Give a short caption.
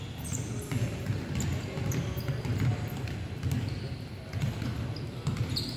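Basketball bouncing on a hardwood gym floor during a pickup game.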